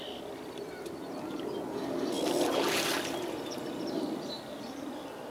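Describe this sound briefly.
Outdoor noise of wind and lapping lake water.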